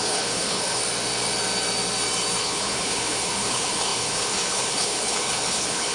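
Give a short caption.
Table saw running and ripping a board of old plastic-laminate countertop: a steady motor and blade whine under the hiss of the cut, which shifts a few times as the board is fed through.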